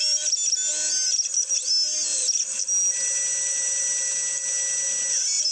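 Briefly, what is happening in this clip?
A CNC benchtop milling machine cutting an aluminum block with a quarter-inch two-flute end mill.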